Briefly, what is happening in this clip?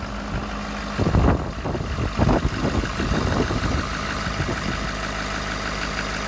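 Ford 6.7 Power Stroke V8 turbodiesel idling steadily, running with its turbo's cold-side intake hose refitted after it blew off, and making no boost.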